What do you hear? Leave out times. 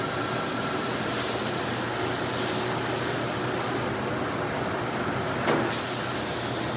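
Eastwood gravity-feed spray gun hissing as it sprays epoxy primer, the hiss swelling with each pass. A steady low hum of shop fans runs underneath.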